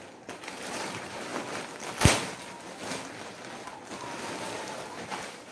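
Clear plastic garment packaging rustling and crinkling as a kurti is handled and drawn out of its bag, with one sharp knock a little over one and a half seconds in.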